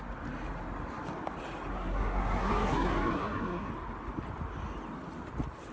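A car driving past on the street, getting louder to a peak about halfway through and then fading away.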